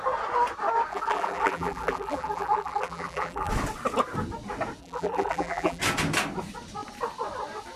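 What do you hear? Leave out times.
Chickens, a rooster and hens, clucking continuously in a coop.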